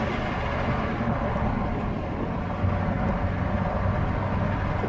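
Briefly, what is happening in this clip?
A 2019 Ford F250's 6.7-litre Power Stroke V8 turbodiesel running, heard close at an 8-inch exhaust tip.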